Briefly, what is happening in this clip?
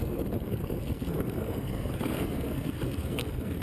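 Dirt bike riding along a sandy dirt track, heard from a camera mounted on the bike: a steady low rumble of engine and heavy wind buffeting on the microphone, with a few faint clicks.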